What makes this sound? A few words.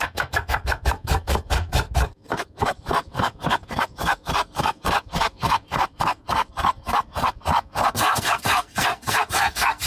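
chopping and frying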